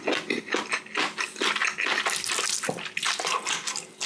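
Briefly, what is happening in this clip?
Close-miked eating.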